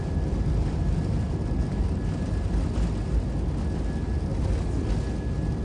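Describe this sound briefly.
Inside the cabin of an Airbus A320 rolling on the runway: a loud, steady low rumble of the jet engines and the wheels on the pavement, with a thin steady whine running through it.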